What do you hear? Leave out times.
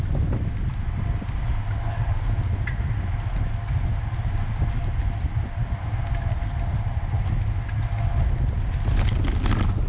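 Wind buffeting the microphone of a camera on a moving racing bicycle: a heavy, steady rumble, with a faint steady hum and scattered rattling clicks from the bike over the road surface.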